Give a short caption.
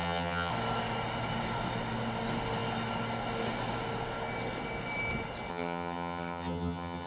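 Container freight train receding down the line, a steady low drone with wheel and rail noise that fades gradually into the distance.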